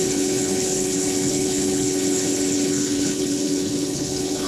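Ceramic chamfering machine running: a steady machine hum with a high hiss on top, which eases off about three seconds in.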